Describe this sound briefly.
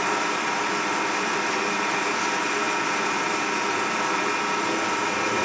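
Milling machine spindle running steadily with a drill in it, giving a machine whine with steady tones.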